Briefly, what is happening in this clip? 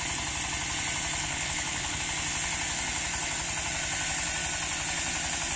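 Engine of a portable bandsaw sawmill running steadily, with strong high hiss throughout.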